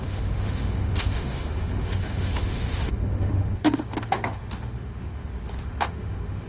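Sharp plastic clicks and knocks from a CRT computer monitor and a computer keyboard being handled and set down on a rock, with a cluster of several clicks about three and a half seconds in. Under them runs a steady low hum, with a hiss that cuts off suddenly about two and a half seconds in.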